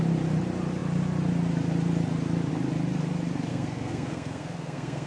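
A small engine running steadily: a low hum that eases off slightly near the end.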